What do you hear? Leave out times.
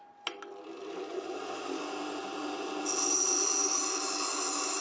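Bench grinder starting with a click and its motor running up to speed.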